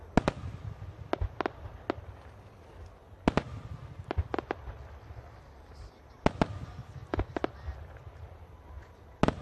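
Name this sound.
fireworks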